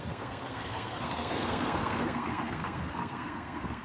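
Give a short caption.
A car passing at low speed and driving away over a cobblestone street.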